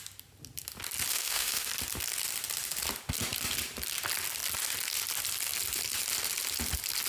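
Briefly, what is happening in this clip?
Foil balloon crinkling as hands crumple it and cut into it with scissors, in long stretches of crackle broken by a couple of short pauses.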